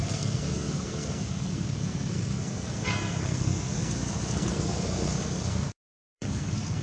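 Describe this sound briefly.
Steady outdoor background rumble and hiss, like distant road traffic.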